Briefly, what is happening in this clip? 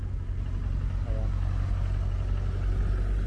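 Diesel engines of vintage tractors running as a line of them drives past one after another, a steady low engine note that carries on without a break.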